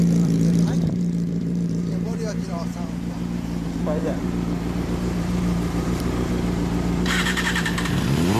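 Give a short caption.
Inline-four motorcycle engine idling steadily through an aftermarket exhaust.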